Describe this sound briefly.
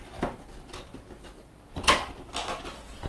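Corrugated cardboard packaging being handled by hand: rubbing and scraping with scattered knocks.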